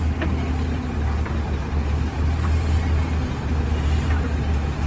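Heavy diesel engines running with a steady deep drone, as an excavator works loading soil into a dump truck.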